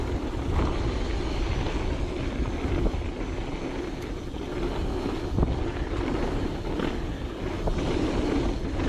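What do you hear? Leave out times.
Evil Wreckoning mountain bike riding fast down a dry dirt trail: steady tyre roar on the hardpack with wind buffeting the microphone, and frequent clicks and rattles from the bike over bumps.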